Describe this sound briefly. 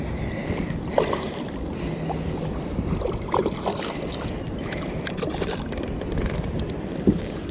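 A kayak on choppy water in the wind: wind buffeting the microphone and water slapping the hull, with scattered small knocks and clicks throughout.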